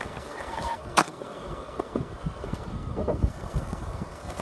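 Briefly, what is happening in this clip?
Skateboard wheels rolling on concrete, broken by several sharp clacks of the board popping and landing.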